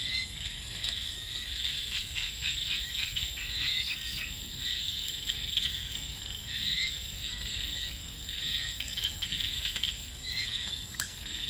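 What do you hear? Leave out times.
Evening chorus of insects and small frogs in a rice field.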